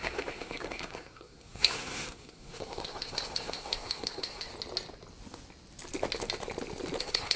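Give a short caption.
Heavy cream sloshing in a small jar shaken hard and fast by hand, in four spells with short pauses between them.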